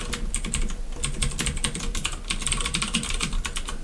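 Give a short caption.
Typing on a computer keyboard: runs of quick keystrokes.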